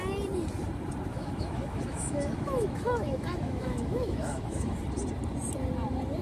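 Steady road and engine noise inside a moving car at highway speed, with indistinct voices talking in the background.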